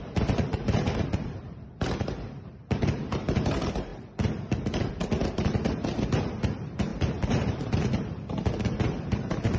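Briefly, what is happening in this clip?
Fireworks going off from the ground in a continuous rapid barrage of bangs and crackles, shot after shot sent up into the sky.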